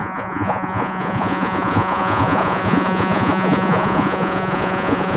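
Road traffic: a car passing close by on the street, its tyre and engine noise swelling to a peak about two and a half to three and a half seconds in and then easing off.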